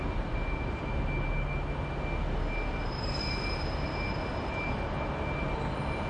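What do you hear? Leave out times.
Steady rumble of trains standing at the platforms, with a low hum and a steady high-pitched whine.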